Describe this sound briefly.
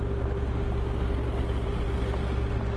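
Steady city street traffic noise: a continuous low rumble of vehicles with a constant hum, as traffic waits at a light.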